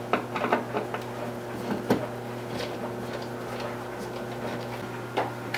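Scattered light clicks and taps of hands handling thermostat wires and a plastic wall plate, over a steady low hum.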